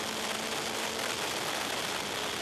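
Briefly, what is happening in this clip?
Single-seater race car engine heard onboard, pulling hard through the gears: the pitch climbs steadily and drops sharply at each gear change, several times. Heavy wind rush from the open cockpit runs under it.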